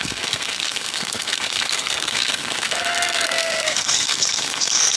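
A flock of sheep walking on a paved road: a dense patter of small hoof clicks, with one drawn-out call about three seconds in.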